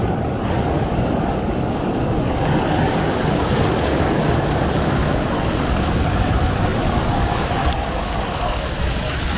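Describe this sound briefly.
City-square ambience: the steady hiss and splash of ground-jet fountains mixed with road traffic and the voices of passers-by. The traffic rumble swells now and then.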